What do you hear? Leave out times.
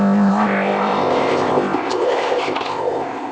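Supercar engines, among them a tuned Lamborghini Aventador's V12, accelerating hard.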